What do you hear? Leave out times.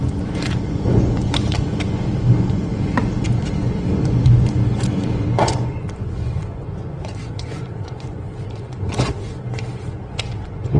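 A spoon spreading and levelling a thick chocolate-coated biscuit mixture in a parchment-lined metal baking tin: soft scraping and squelching.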